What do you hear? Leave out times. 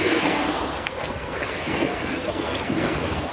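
Small Adriatic Sea waves washing up on a sandy shore.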